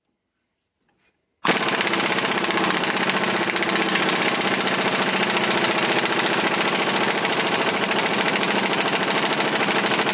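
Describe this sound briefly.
Impact wrench hammering steadily as it drives the screw of a ball joint press on a Dana 60 steering knuckle.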